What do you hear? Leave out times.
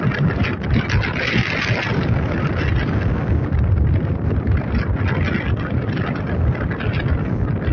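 Wind buffeting the microphone: a steady, gusty rumbling noise.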